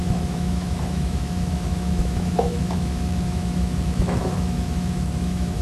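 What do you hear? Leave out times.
Steady low background hum with a faint higher tone held throughout, and a handful of light clicks and taps as small metal motor-brush parts are fitted by hand.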